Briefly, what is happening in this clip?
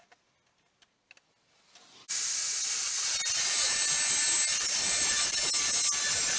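Power tool cutting or grinding the steel of a motorcycle brake disc, a steady hissing run.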